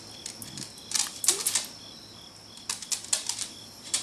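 Two brief clusters of quick, sharp clicks, the first about a second in and the second about three seconds in, over a faint high chirp that repeats about twice a second.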